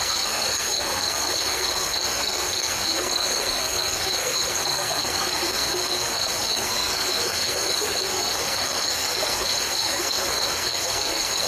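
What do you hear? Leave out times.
A chorus of crickets trilling steadily at two high pitches, over river water flowing.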